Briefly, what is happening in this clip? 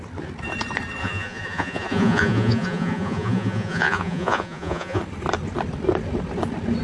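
Close-miked crunching and chewing of pieces of a baked-clay gullak: sharp, irregular snaps and crackles as the clay breaks between the teeth, with wetter chewing between them.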